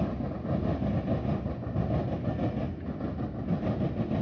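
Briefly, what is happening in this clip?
Freight train cars rolling past on the rails.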